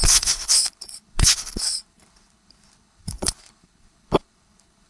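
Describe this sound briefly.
Handling noise close to a phone's microphone as wired earphones are untangled and fitted.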